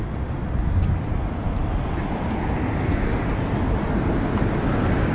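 Street traffic noise, with a vehicle drawing nearer and growing louder over the last few seconds.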